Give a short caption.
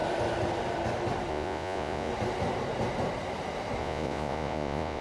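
JR East E217 series electric train pulling away from the platform.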